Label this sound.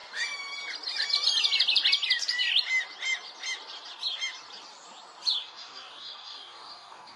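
songbird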